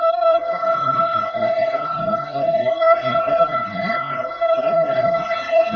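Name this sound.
tornado siren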